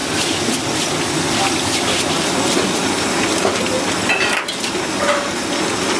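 Tap water running steadily while conch shells are scrubbed with a steel-wool scrubber on a wooden chopping block, a scratchy scraping over the flow, with a few knocks and clinks of shell, one sharp knock about three and a half seconds in.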